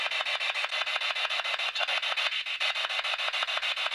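Spirit box (a radio scanner sweeping rapidly through stations): a continuous hiss of static chopped into about eight to ten even pulses a second, listened to for voice-like fragments taken as spirit answers.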